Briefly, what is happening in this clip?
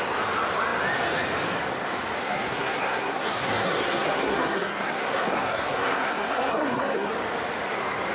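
Several electric radio-controlled model cars running laps on a carpet track, their motors whining up and down in pitch as they speed up and brake.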